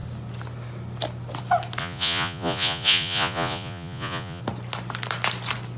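White slime squeezed and stretched by hand, giving sharp crackles and pops in bursts. The densest bursts come about two to three seconds in and again near the end, over a faint steady low hum.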